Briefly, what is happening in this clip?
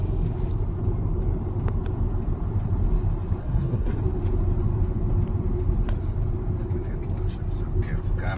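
Inside the cabin of a 2015 Hyundai Sonata being driven on a racetrack.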